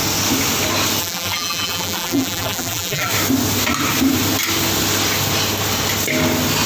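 Rice noodles and egg sizzling in a hot wok as they are stir-fried for pad thai, tossed and scraped with a metal ladle and spatula, with scattered short clinks of metal against the wok. A steady low hum runs underneath.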